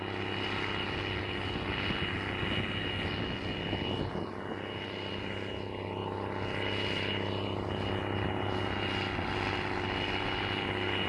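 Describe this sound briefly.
Belarus MTZ 3022 tractor's diesel engine running steadily under load while pulling a disc harrow, with a steady high whine over the engine note.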